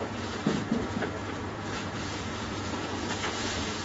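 Handling noise of a Canon Extender EF1.4x II being turned in gloved hands: a few soft knocks about a second in and a brief rustle near the end, over a steady low room hum.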